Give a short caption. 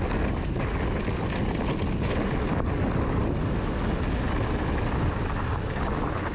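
Wind buffeting the action-camera microphone on a mountain bike running fast down a gravel trail, with tyres crunching over loose stones and the bike rattling.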